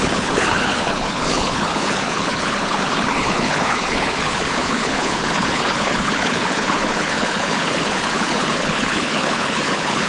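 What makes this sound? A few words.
stream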